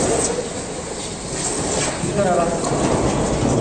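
Wind buffeting the microphone, a rough low rumble, with faint voices behind it.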